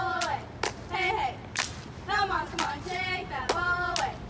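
A group of young women chanting a cheer in unison, punctuated by sharp, rhythmic hand claps.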